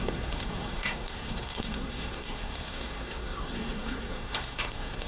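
Bread slices and egg omelets sizzling on a hot flat-top griddle, a steady hiss, with a few sharp clicks, the loudest about a second in.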